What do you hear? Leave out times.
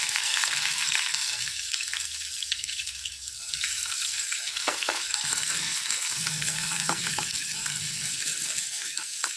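Oil sizzling hard in a stainless steel kadai as cumin, curry leaves and crushed ginger-garlic fry.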